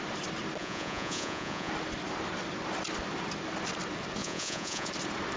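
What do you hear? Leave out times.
Hands preparing vegetables at a cutting board: pulling apart bok choy, peeling leeks and onions. Scattered sharp clicks and knocks of the vegetables and knife against the board and bowl, over a steady low hum.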